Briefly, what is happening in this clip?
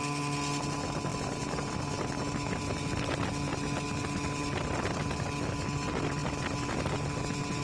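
1956 Johnson 5.5 hp two-stroke outboard motor running steadily at speed, pushing a small jon boat.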